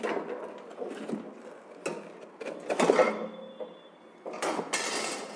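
Black iron wire plant stands being handled in a cardboard box: metal rods knocking and scraping against each other and the cardboard in a series of sudden clatters, the loudest about three seconds in, with a longer scrape near the end.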